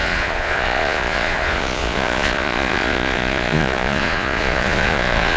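Two handheld percussion massage guns running, their motors buzzing steadily while pressed into a person's lower back and hips.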